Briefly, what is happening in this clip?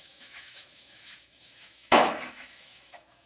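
Stiff-bristle push broom scrubbing a wet, detergent-soaked ceramic tile floor in long runs of quick back-and-forth strokes. A few sharp knocks break in.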